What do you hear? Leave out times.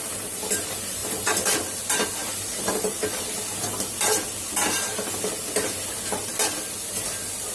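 Besan pakoras sizzling in hot oil in a metal kadhai while a spoon stirs them, scraping and clinking against the pan.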